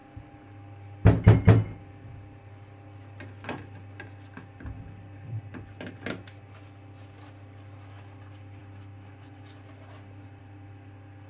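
A quick cluster of about four hard knocks, then a few lighter clunks over the next several seconds, as thick hot-process soap paste is worked with a spatula in a slow cooker's crock. A steady low hum runs underneath.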